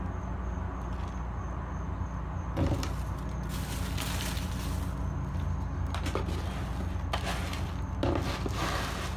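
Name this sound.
litter scoop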